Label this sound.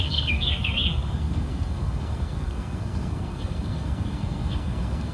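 bird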